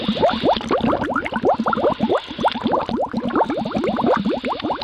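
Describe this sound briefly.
Hot-spring waterfall pouring and splashing close by, a dense, loud spray of water hitting the pool.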